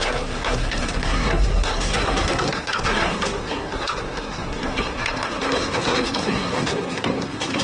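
Rusted sheet-metal body parts of a 1932 Ford BB truck being wrenched and lifted off, with continuous crunching and scraping of rusty metal and a few sharp clanks. A low rumble underneath stops about two seconds in.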